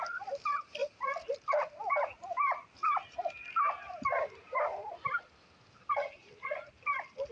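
A pack of hunting hounds barking, many short barks overlapping one another, with a brief lull about five and a half seconds in.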